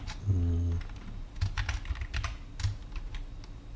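Typing on a computer keyboard: irregular keystroke clicks, with a brief low hum about half a second in.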